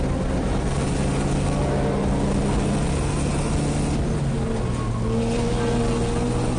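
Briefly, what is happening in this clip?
Porsche 924S's 2.5-litre four-cylinder engine under hard acceleration at racing speed.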